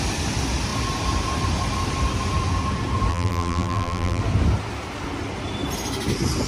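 Train passing on the line: a loud, low rumble of the wheels on the track with a faint steady whine through the middle, the rumble dropping away suddenly about four and a half seconds in.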